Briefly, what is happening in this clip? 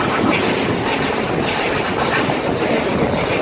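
Steam-hauled passenger train rolling along the track, heard from beside a carriage: a steady rush of wheel, rail and wind noise with a dense run of short clicks.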